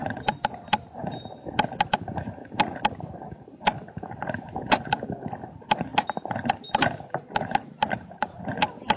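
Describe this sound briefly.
Crowd chatter of a busy pedestrian street market.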